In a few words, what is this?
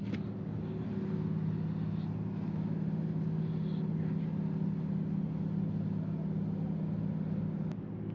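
engine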